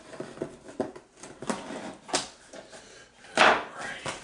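Knife slitting the packing tape on a cardboard shipping box: scattered short scrapes and clicks, then one louder cardboard rasp about three and a half seconds in as the box flaps are worked open.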